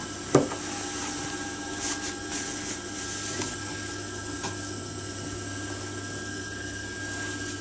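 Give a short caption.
Singer 331K4 industrial sewing machine with its under-table motor running in a steady hum, with a few light clicks.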